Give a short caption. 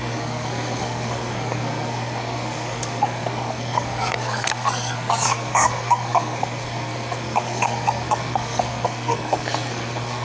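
Newborn English Bulldog puppy whimpering in short, high squeaks.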